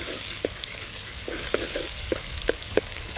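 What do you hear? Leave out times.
Garlic and red chilli paste sizzling in hot oil in a clay pot, with a spatula scraping and knocking against the pot as it is stirred.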